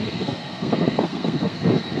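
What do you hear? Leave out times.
Jet airliner engines running.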